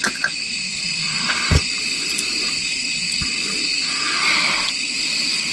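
Steady chorus of night insects, with two sharp crunches about half a second in as a bite is taken from a piece of crispy fried chicken, then soft chewing.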